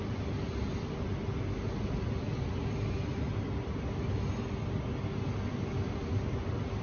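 Steady low rumble of factory ambience with a faint steady hum, typical of workshop fans and machinery; a high hiss drops out a moment in.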